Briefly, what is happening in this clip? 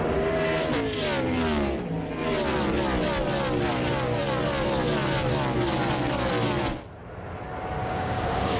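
A pack of NASCAR Cup stock cars with V8 engines running at speed.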